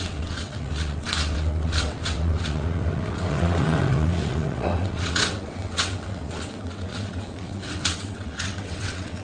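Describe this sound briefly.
Plastic 4x4 Rubik's cube layers clicking and clattering in quick, irregular runs as they are turned by hand, over a steady low hum.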